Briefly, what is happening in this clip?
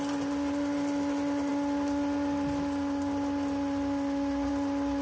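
Electric coffee grinder grinding coffee beans: an even motor hum over a steady grinding hiss, unchanging in pitch and level.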